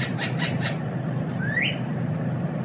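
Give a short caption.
Rose-ringed parakeet giving short, rising squeaky calls a few times.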